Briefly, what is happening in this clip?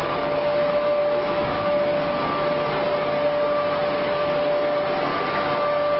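Sawdust rotary dryer plant running: electric drive motors, fan and turning drum make a steady mechanical noise with a constant whine over it.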